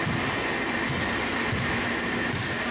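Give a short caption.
A basketball dribbled on a wooden indoor court, several irregular bounces, with short high sneaker squeaks on the floor.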